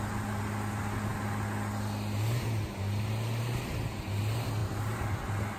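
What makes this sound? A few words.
pickup truck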